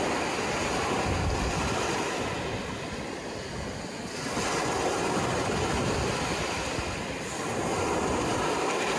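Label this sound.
ocean waves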